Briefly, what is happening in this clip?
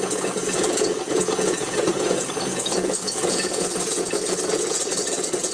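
KitchenAid stand mixer running, its beater churning pencils, markers and broken plastic bits that clatter and rattle without a break against the stainless steel bowl, over a steady motor hum.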